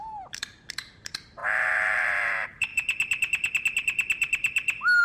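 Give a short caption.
Campo troupial (corrupião) singing.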